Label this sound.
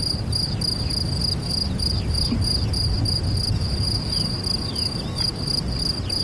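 cricket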